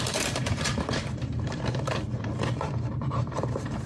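Trading-card packaging crinkling and rustling as a pack is handled and opened, with a burst of crinkles in the first half second, then faint scattered rustles and clicks.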